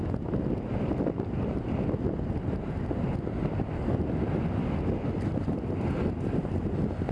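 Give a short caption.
Wind buffeting a helmet-mounted camera's microphone while riding a mountain bike: a loud, steady rumble throughout.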